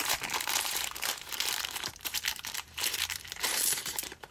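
Clear plastic bank coin bag crinkling as hands work it open to get at the £2 coins inside.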